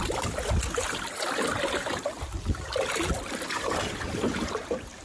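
Water slapping and trickling around a small boat, with scattered irregular knocks and clicks.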